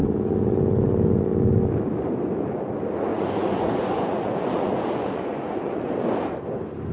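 Off-road vehicle engine running at a steady pitch. About two seconds in it is covered for several seconds by a loud rushing noise, and near the end its steady note returns.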